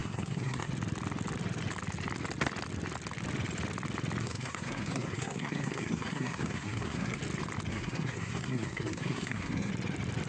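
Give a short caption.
Motorcycle engine running steadily while riding over a rough dirt and rocky trail, with a few sharp knocks.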